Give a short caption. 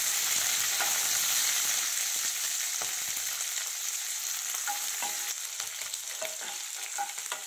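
Green chillies sizzling as they fry in hot oil in a nonstick kadai.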